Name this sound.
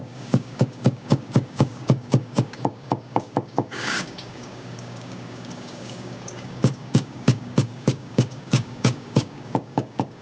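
knife chopping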